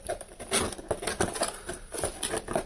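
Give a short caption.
Scissors snipping through clear tape and cardboard tabs on the back of a doll box, with tape tearing and crinkling between the cuts. Irregular sharp clicks.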